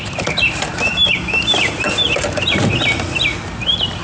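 A small bird chirping over and over, about three short high chirps a second. Scattered clicks and knocks come from hoses and plastic engine parts being handled under the hood.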